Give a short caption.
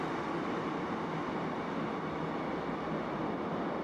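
Seoul Line 9 subway train running through the underground station: a steady rumble of wheels on rail, with a high whine that slowly falls in pitch.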